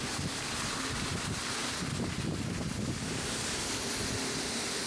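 Wind rushing and buffeting against the microphone, with irregular low gusts for the first few seconds, then steadier.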